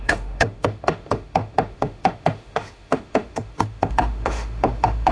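Cleaver chopping garlic on a round wooden chopping board: a fast run of sharp knocks, about five or six a second, starting about half a second in and stopping near the end.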